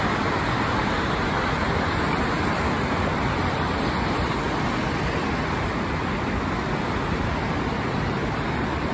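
Steady city traffic noise, an even rumble and hiss with no distinct events standing out.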